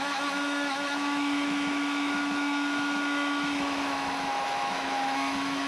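Bosch 1617 router spindle running at high speed, around 19,000 RPM, with a one-insert carbide end mill cutting 6061 aluminum on a DIY CNC router: a steady whine with a strong low tone and several higher tones over a hiss of cutting noise.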